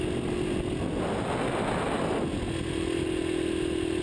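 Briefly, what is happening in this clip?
Motorcycle engine running at a steady cruising speed, heard from the rider's seat over a constant rushing of wind and road noise.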